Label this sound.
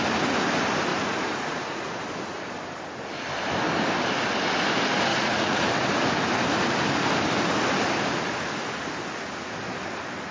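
ocean waves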